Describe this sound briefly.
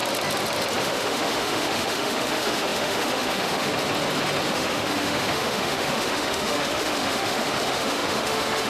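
Smit Textile terry-towel weaving looms running at full speed: a loud, fast, even mechanical clatter.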